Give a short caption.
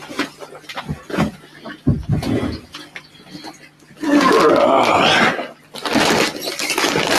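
A quiet room with a faint steady hum.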